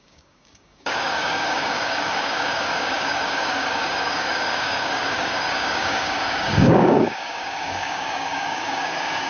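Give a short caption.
A few faint handling clicks.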